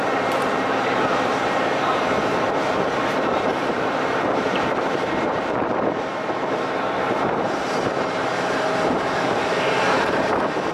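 Steady, loud drone of heavy machinery, a constant noise without strokes or rhythm.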